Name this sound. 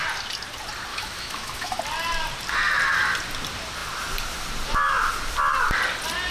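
crow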